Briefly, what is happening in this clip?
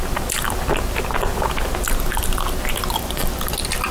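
Close-up chewing and biting of soft cream-cheese-filled mochi rice cakes (chapssaltteok), with many small mouth clicks running throughout.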